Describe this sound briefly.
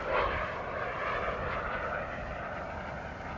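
Radio-controlled model jet taking off and flying past.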